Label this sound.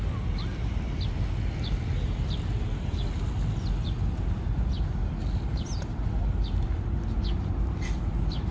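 bird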